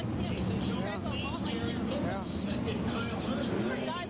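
A pack of World of Outlaws 410 V8 sprint car engines running at low speed, a steady deep rumble, with grandstand spectators talking over it.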